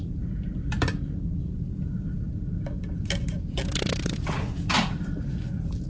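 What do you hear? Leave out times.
Scattered clicks, taps and light scrapes of an Xbox Series X's partly disassembled metal chassis and heatsink being handled on a wooden workbench, over a steady low hum.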